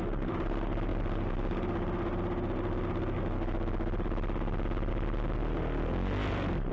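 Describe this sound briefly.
Several trail motorcycle engines running and revving at close range, very loud and unbroken, the revs rising and falling now and then.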